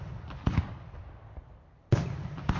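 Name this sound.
fireworks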